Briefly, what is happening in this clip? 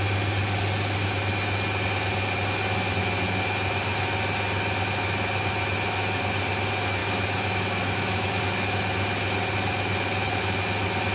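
Taiwanese metal lathe running steadily, its spindle turning a steel test bar during light finishing cuts with a high-speed steel tool. It makes an even low hum with a thin high whine above it.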